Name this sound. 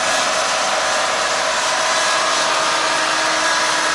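combine harvester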